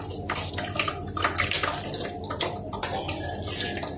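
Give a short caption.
A spoon stirring and scraping falsa pulp in a mesh strainer, with irregular clicks and scrapes against the strainer and juice dripping and trickling through into the bowl beneath.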